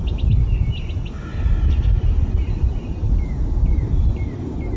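Outdoor ambience: a low, uneven rumble of wind on the microphone, with a bird chirping over it, short falling notes about twice a second in the second half.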